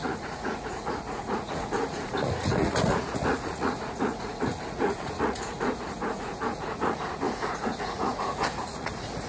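A dog panting rapidly, about four to five breaths a second, close to the microphone.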